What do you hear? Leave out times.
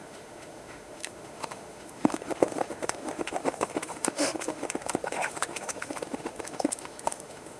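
Close-miked biting and crunching of brittle grey clay pieces in the mouth.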